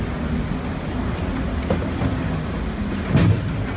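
Garwood rear-loader garbage truck's diesel engine idling with a steady low hum. About three and a half seconds in comes a single loud knock, a plastic bin liner being set into a street litter bin.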